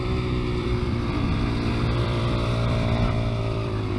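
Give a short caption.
Small single-cylinder motorcycle engine heard from on board at speed, its pitch climbing and dropping back several times as the throttle opens and closes through the corners, over a low rush of wind.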